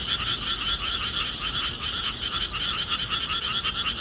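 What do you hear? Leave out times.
Frogs calling in a steady chorus, a fast unbroken run of pulsed croaks.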